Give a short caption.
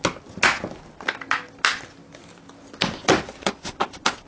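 Galaxy Tab S2 back cover being pressed back onto the tablet: about a dozen sharp, irregular clicks and snaps as its edge clips seat along the rim.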